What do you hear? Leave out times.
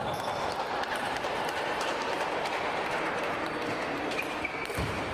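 Table tennis rallies: the ball clicking off bats and the table, over the steady chatter and shouts of a crowded, echoing sports hall.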